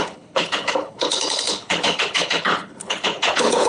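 Wooden mallet striking a steel chisel in quick runs of taps, chopping waste out of a pine block; four short bursts of rapid knocks with brief pauses between them.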